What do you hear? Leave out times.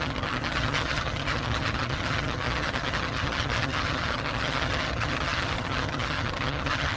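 Steady tyre and wind noise of a car driving at freeway speed, unchanging throughout.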